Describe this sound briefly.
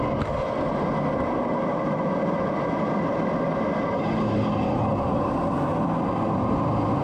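Steady jet engine and airflow noise heard inside the cockpit of a CT-114 Tutor jet trainer in cruise, from its single turbojet and the air rushing over the canopy.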